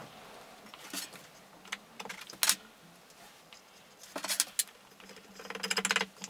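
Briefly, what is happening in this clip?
Small clicks, taps and scrapes of hand work on a small wooden tray as a thin metal tool presses felt lining into its corners.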